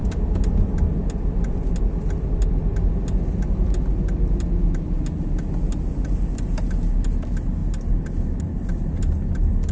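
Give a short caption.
Cabin noise of a Volvo XC60 on the move: a steady low engine and road rumble as the car slows from about 60 to 40 km/h off the throttle, coasting in Drive.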